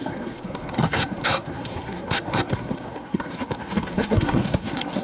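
Scattered knocks and clicks of hands and tools working on the RV ceiling during panel teardown, irregular and several a second at times.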